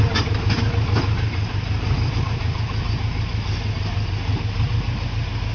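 Jeep engine running low and steady as the jeep crawls away over a rocky boulder track, slowly fading, with a few sharp knocks in the first second or so.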